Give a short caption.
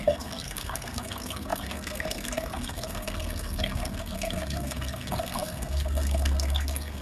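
Aquarium water trickling and bubbling steadily, with many small crackles and drips.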